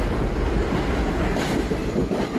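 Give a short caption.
R62A subway train on the 1 line running past the platform.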